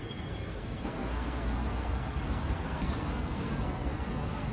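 City street traffic noise: a steady rumble of road vehicles that grows louder about half a second in.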